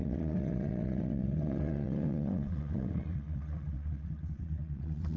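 Can-Am Renegade 1000's V-twin engine revving hard as the quad churns through a deep mud hole, its pitch rising and falling. About halfway through the revs drop off and it runs lower, then it revs up again near the end.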